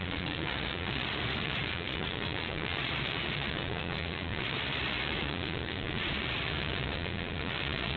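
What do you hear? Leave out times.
Freight cars of a long freight train rolling past close by: a loud, steady rumble and clatter of steel wheels on the rails.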